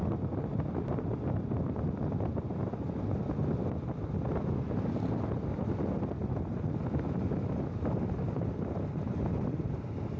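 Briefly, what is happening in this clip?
Wind buffeting the microphone over the steady rumble of a moving vehicle's road and engine noise.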